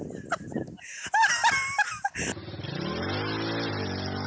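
Shouts and laughter, then a small dirt bike's engine starts running in the second half, rising in pitch as it is throttled up and then holding a steady note.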